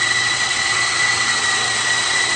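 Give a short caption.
Electric motors and twin counter-rotating rotors of an E-flite CX3 Huey micro RC helicopter, a steady high whine over a hiss of rotor wash as it flies.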